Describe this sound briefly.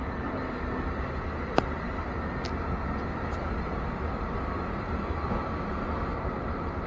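Steady rumble of a passenger train running, heard from inside the carriage.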